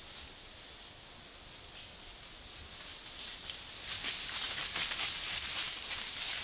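Peccaries shuffling and rooting through dry leaf litter, a scatter of crackling rustles that grows busier about four seconds in, over a steady high insect hiss.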